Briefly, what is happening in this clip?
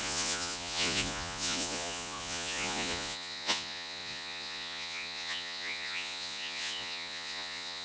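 African elephants close by, rustling and crackling through grass as they walk and feed.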